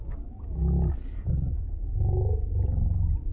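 Slowed-down slow-motion audio: the sound from the boat is pitched down into deep, drawn-out low rumbles, about four of them, muffled with almost no treble.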